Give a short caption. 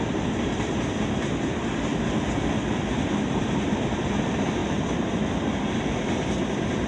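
Empty centerbeam lumber flatcars of a freight train rolling past, a steady rumble of steel wheels on the rails.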